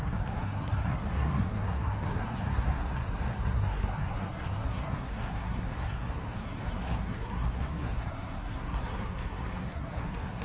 Lithuania, Vilnius, rain on fence
Vilnius district municipality, Lithuania